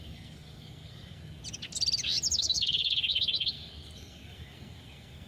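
A small bird singing: faint scattered chirps, and about two seconds in a louder burst of quick high notes that runs into a fast trill and stops abruptly about two seconds later.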